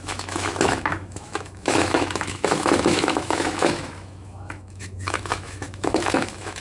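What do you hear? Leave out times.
Lumps of dried sand-and-cement mix crumbled by hand, with grit crunching between the fingers and powder falling onto a sheet and into a tub in irregular bursts.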